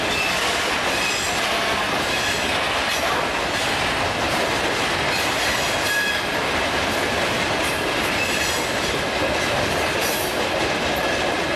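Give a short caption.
Loaded freight wagons rolling past: a steady wheel-on-rail rumble with clatter from the wheels, and thin high-pitched wheel squeal coming and going.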